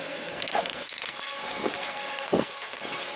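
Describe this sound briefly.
A steel mason's trowel scraping and clinking against bricks and wet mortar, with scattered knocks as bricks are set into the mortar bed.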